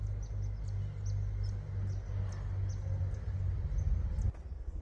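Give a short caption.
Outdoor ambience.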